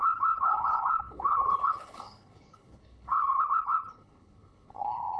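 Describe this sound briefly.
Zebra dove (perkutut) cooing: about eight phrases, each a rapid run of short pulsed coo notes, with brief pauses between them.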